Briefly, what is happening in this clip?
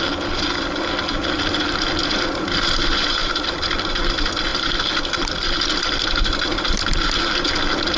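Lapierre Zesty TR 4.9 mountain bike running fast down a rough gravel and dirt trail: steady tyre roar and rattling of the bike over stones.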